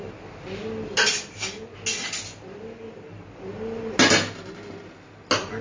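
Stainless steel bowl knocking and scraping against a gas stove's metal pan support, several separate metal clanks and scrapes.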